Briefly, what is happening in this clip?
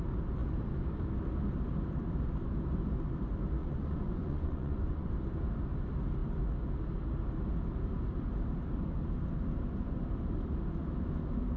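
Car driving, heard from inside the cabin: a steady low rumble of tyres and engine.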